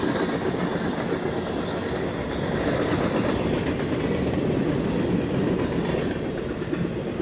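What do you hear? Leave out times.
Freight train of tank cars, boxcars and covered hoppers rolling past close by: a steady rumble with the wheels clacking over the rail joints.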